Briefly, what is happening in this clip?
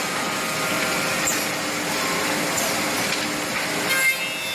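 Woodmaster WM-D200BF two-head CNC tenoning machine running: electric motors hum with a few steady tones while its spinning bristle brush wheels and heads work small wooden parts, a dense whirring, rasping noise.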